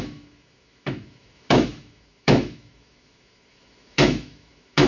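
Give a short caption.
Hammer blows on a Ford Edge's steel hood, banging out a dent.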